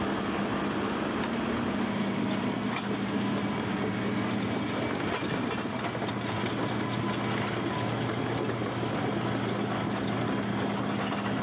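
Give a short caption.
Caterpillar D6R crawler dozer at work: its diesel engine running steadily under load, with the clatter of the steel tracks as it pushes and spreads crushed stone.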